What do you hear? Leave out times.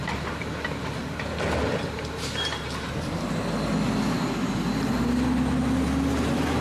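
Garbage truck working the street.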